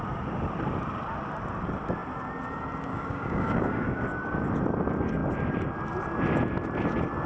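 Wind rushing over the microphone and tyre noise on a wet road while riding a Revolt RV400 electric motorcycle at speed, with a faint whine rising slowly in pitch from about two seconds in.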